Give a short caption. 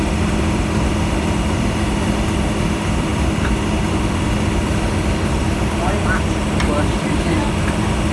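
Class 37 diesel locomotive's engine idling with a steady hum.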